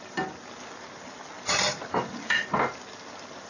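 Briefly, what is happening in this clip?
A metal spoon stirs chopped tomatoes into a steel pan of chicken and okra curry.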